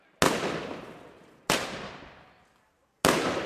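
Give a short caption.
Ground-fired fireworks going off.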